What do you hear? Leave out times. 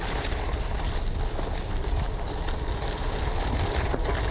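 A bicycle rolling along a gravel track: tyres crunching over the gravel and the bike rattling, under steady wind rumble on the handlebar camera's microphone.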